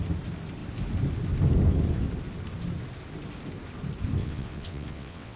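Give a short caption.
Rain and thunder.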